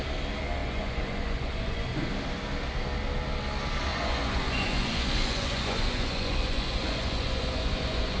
龍潭南天宮, Longtan Dist. - In the temple
In the temple, Traffic sound
Taoyuan City, Longtan District, July 2017